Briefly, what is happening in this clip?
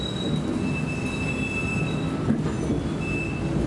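TriMet MAX light-rail car heard from inside while running on street track: a steady low rumble of wheels and running gear, with short high wheel squeals a few times as it takes the curve.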